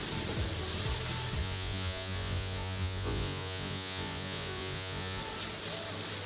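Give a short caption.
Chicken strips with chopped garlic and ginger sizzling in a hot frying pan as they are stir-fried with a spatula, with a few clicks and scrapes of the spatula against the pan.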